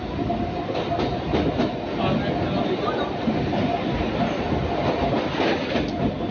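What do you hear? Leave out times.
Suburban passenger train running at speed, wheels clattering over the rail joints, heard from the open doorway of a coach, with a steady whine over the clatter.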